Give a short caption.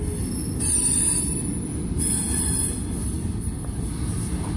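Freight cars rolling slowly along the track, their wheels rumbling on the rails.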